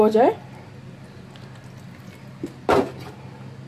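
Water poured in a thin stream onto layered rice in a pot, a faint trickle, with a single sharp knock about three seconds in.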